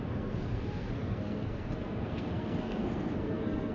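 Steady low rumble of room noise inside a large marble-clad monument interior, with a couple of faint clicks about two seconds in.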